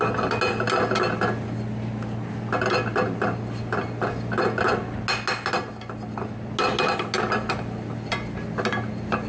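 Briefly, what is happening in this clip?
Metal spoon stirring and scraping sliced mushrooms as they are sautéed in a pan, clinking against the pan in irregular runs, over a steady low hum.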